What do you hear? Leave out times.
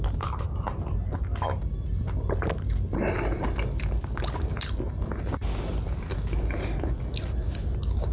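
Close-miked chewing and biting of a man eating rice with beefsteak and bopis by hand: steady wet chewing broken by frequent sharp mouth clicks and crunches.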